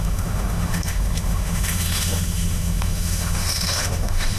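Shallow seawater lightly sloshing and trickling around a hand and a metal crab hook probing the sandy bottom, with a few faint ticks, over a steady low rumble.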